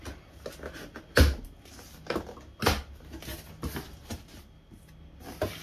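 Cardboard box being opened and handled, its flaps folded back and the packaging shifted, making a series of sharp knocks and thumps, the loudest about one and a half seconds in.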